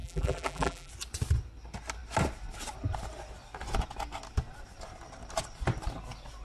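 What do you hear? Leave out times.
Foil trading-card packs crinkling as they are handled and set down on a wooden table, with cardboard box handling.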